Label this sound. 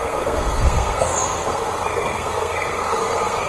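flycatcher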